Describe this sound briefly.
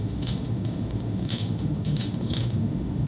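Plastic display bezel of an Asus ZenBook UX425 laptop being pried off the lid with a plastic pry tool: irregular sharp clicks and cracks as the bezel comes away.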